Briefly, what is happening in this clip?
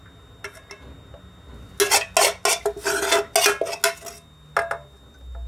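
Metal spoon scraping and clinking against the inside of a metal cooking pot while scooping up oil and herbs.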